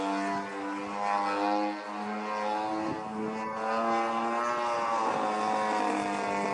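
Gasoline engine and propeller of a Hangar 9 Cap 232 RC aerobatic plane flying overhead. The note runs continuously, its pitch wavering up and down with throttle and the plane's movement, and it is loudest in the second half.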